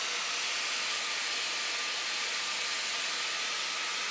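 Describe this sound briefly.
An angle grinder with an abrasive disc grinding the flat of a steel cleaver blade clamped to a bench.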